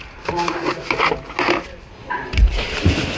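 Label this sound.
knocking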